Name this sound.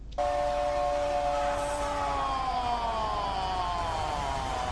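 video soundtrack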